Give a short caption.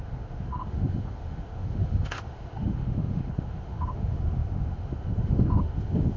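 Low, uneven rumble of a handheld camera being moved about, with three short beeps and two sharp clicks.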